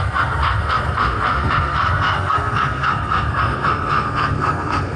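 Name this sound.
model train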